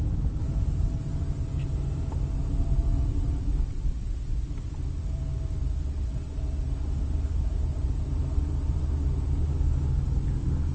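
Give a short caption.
Car driving along an unpaved field track, heard from inside the cabin: a steady low rumble of engine and tyres.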